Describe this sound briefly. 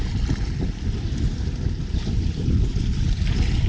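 Wind buffeting the microphone over choppy sea, with waves washing and splashing against the bow of an outrigger boat under way.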